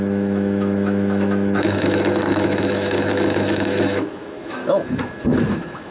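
Stick arc welder humming steadily, then about two seconds in the arc strikes on angle iron and crackles for a couple of seconds before cutting out. A short exclamation and a knock follow near the end.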